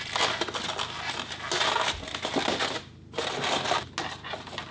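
Crinkling and rustling of a black cardboard vent funnel being pressed and taped onto a styrofoam cooler lid, with scattered sharp clicks and taps and two brief pauses.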